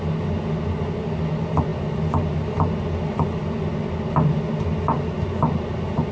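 Cleaver knocking on a wooden cutting board as garlic cloves are sliced: about nine sharp, separate knocks from about one and a half seconds in, roughly one every half second, over a steady low hum.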